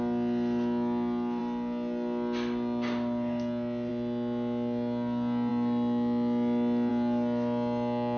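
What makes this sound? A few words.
engine room machinery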